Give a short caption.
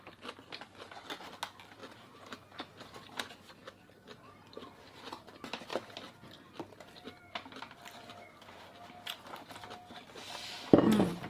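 Scattered small clicks and rustles of a cardboard doughnut box being opened and handled, with quiet chewing.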